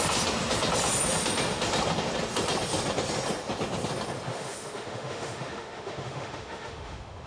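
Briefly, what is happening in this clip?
JR Shikoku Shiokaze limited express.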